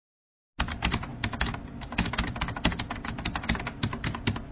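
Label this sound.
keyboard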